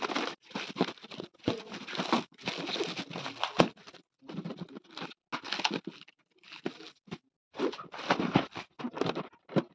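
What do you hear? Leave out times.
Plastic packaging film being torn and crinkled by hand, in irregular bursts of rustling and ripping with a few sharp crackles between short pauses.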